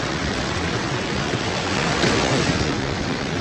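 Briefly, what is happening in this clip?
Small waves breaking and washing up a sandy beach.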